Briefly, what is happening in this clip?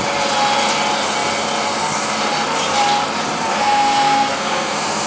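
Daewoo hydraulic excavator running under load, its diesel engine steady and its hydraulic pump whining in held tones that rise and drop away as the boom and bucket move.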